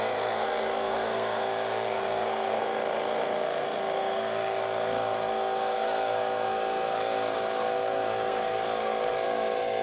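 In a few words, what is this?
air compressor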